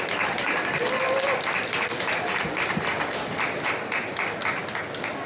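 Audience applauding: a dense run of separate hand claps from spectators that thins out near the end.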